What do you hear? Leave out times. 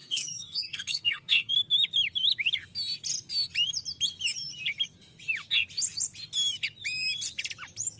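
Male oriental magpie-robin (kacer) singing loudly: rapid, varied whistled phrases mixed with harsher chattering notes, delivered in bouts with short pauses between them.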